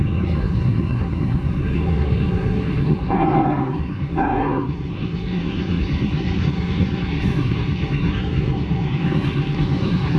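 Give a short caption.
Two GE diesel freight locomotives, an ES44AC and an ES45AH, hauling a train, their engines a steady low drone that grows louder as they approach.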